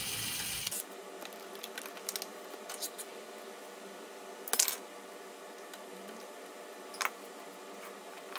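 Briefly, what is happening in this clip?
Hand tools clicking and tapping against the metal ball-screw end fittings of a CNC router, a few sharp separate clicks.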